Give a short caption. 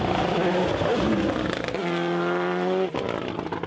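Racing car engines, from open sports prototypes and a single-seater, revved hard through quick gear changes as they pass close by. The engine note climbs and drops repeatedly.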